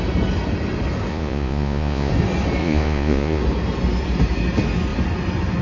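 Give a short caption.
Norfolk Southern freight train passing close by: its EMD SD40-2 and SD60E diesel locomotives go by working at full power with a deep engine rumble.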